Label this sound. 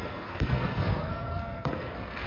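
fireworks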